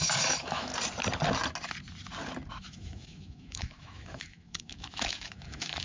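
Irregular scraping and rustling of things being handled, with two sharp clicks about three and a half and four and a half seconds in.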